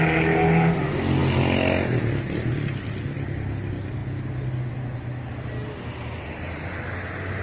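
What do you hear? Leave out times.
A motor vehicle driving past.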